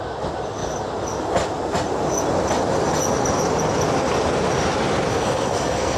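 An LDH diesel-hydraulic locomotive passes close by, running light. The engine and wheel rumble grows louder as it draws level. A few sharp clacks of its wheels come over the rail joints between about one and three seconds in.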